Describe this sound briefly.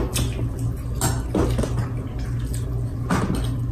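Eating sounds: a few scattered small clinks and knocks of a spoon against a bowl and dishes, over a low steady hum.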